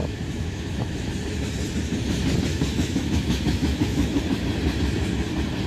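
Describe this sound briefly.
Freight train tank cars rolling past, their steel wheels clicking over the rail joints in a steady clickety-clack.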